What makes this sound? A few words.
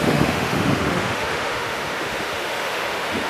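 ocean waves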